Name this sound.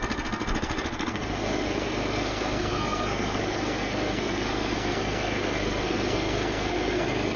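sawmill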